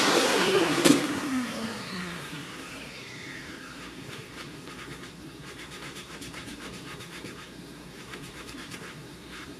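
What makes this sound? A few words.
vacuum cleaner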